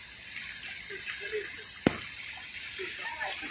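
Fountain jets splashing: a steady hiss of falling water, with a single sharp click about one and a half seconds in.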